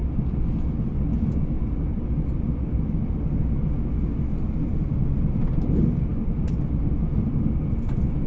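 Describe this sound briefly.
Cabin running noise of a JR Hokkaido 789 series 1000 subseries electric limited-express train, heard from inside a motor car between stations: a steady low rumble of wheels on rail.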